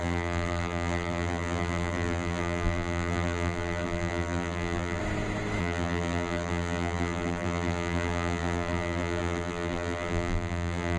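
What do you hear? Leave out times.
Crane's diesel engine running under load during a heavy lift.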